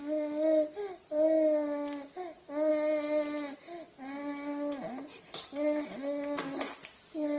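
A baby humming while eating, a run of held notes of about a second each, nearly all on one pitch. A couple of sharp clicks fall in the second half.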